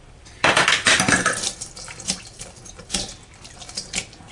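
Brine from a jar of pickled artichoke quarters poured out into a stainless steel colander in a sink, splashing for about a second, then a few separate drips and light knocks as the jar is shaken over it.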